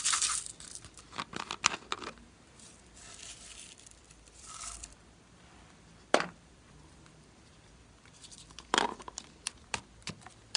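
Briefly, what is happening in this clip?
Close, irregular handling sounds from slime-making: a plastic spatula scraping in a glass baking dish, small plastic bottles being picked up and handled, and sprinkles and glitter beads shaken out to patter into the dish, with a few sharp clicks between.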